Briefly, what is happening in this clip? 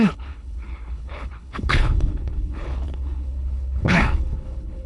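A man panting and gasping hard inside a spacesuit helmet.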